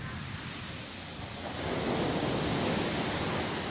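Surf on a rough sea breaking and washing up a pebble beach: a steady rush of water that swells into a louder wave about two seconds in and lasts nearly two seconds.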